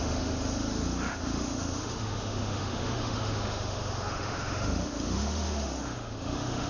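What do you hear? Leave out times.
Yamaha Raptor 700R quad's single-cylinder four-stroke engine revving up and easing off again and again as it is ridden round the corners of a loose dirt track.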